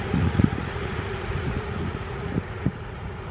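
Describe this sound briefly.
Old car's engine running as it drives off loaded across a bumpy field.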